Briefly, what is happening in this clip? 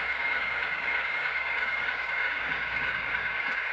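Model diesel locomotive running slowly along the track with a few cars: a steady high motor whine over the rolling of small wheels on rail, with a couple of faint ticks.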